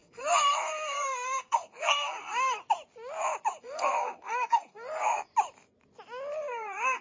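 Newborn baby crying in a string of short wails, each rising and falling in pitch, with a brief pause before the last one.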